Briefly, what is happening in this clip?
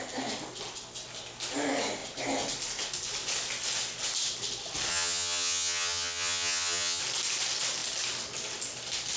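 A plastic cereal bag crinkling and rustling as it is handled for most of the clip.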